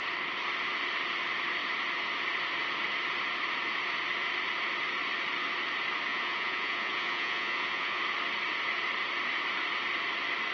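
Steady hiss-like noise with a faint hum underneath, unchanging throughout, with no distinct knocks, clatter or voices.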